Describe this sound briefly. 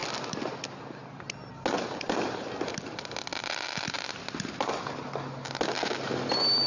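Aerial fireworks bursting overhead in a dense stream of bangs and crackling.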